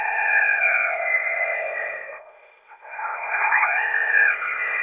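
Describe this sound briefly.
Coyote howling.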